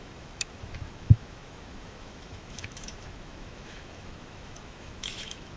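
Metal carabiners and climbing protection clicking and clinking as they are handled and unclipped to clean gear from the crack, with a short jangle of metal near the end. A single dull thump about a second in is the loudest sound.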